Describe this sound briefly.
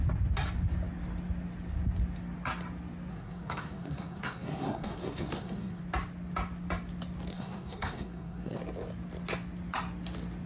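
Disposable gloves being pulled onto the hands: scattered sharp snaps and crinkles.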